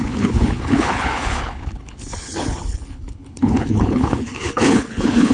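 Threshed rice grain and woven plastic sacks rustling as grain is scooped and packed into the sacks, coming in uneven stretches.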